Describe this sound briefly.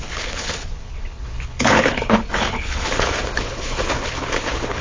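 Lava rock being taken from a plastic bag and dropped into a plastic 5-gallon bucket: the bag rustles and crinkles while small rocks clatter.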